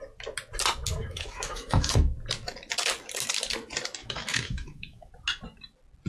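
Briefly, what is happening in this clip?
Quick, irregular light clicks and taps of small hard objects being handled.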